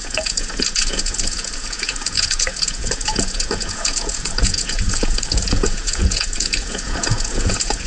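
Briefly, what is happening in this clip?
Underwater ambience of steady fine crackling and popping over a low rumble.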